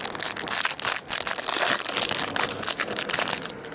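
Clear plastic wrapper on a pack of trading cards crinkling and crackling as hands tear it open. The crinkling stops about three and a half seconds in.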